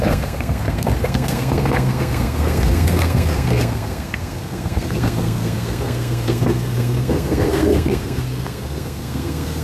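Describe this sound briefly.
Nissan Pathfinder R51's engine running at low revs, its pitch stepping up and down as it pulls the SUV over a rocky track. Mud-terrain tyres crunch and knock on the rocks.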